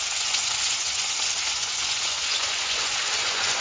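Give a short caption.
Tomatoes, green peppers, onion and garlic sizzling in oil in a nonstick frying pan, with a steady hiss.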